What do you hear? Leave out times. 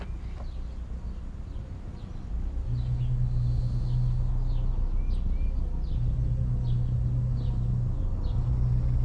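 Outdoor summer ambience with scattered bird chirps and short insect buzzes.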